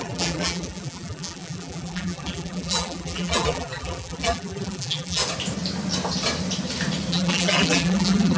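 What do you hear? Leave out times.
Moong dal dumplings frying in hot oil in a metal pan, sizzling, with scattered clicks and taps of metal on the pan.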